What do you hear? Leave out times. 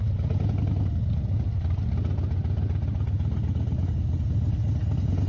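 Harley-Davidson Dyna Street Bob's air-cooled V-twin engine running at low speed, a steady low rumble as the bike rolls slowly along a driveway and across grass.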